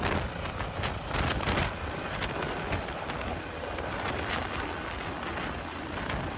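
Helicopter lifting off and climbing: rotor blades chopping over a steady high turbine whine, with wind buffeting the microphone.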